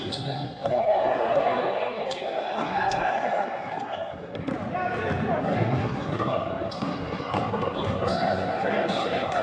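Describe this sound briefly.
Basketballs bouncing on a hardwood gym floor during drills, sharp knocks echoing in a large hall, with players' and coaches' voices calling out over them.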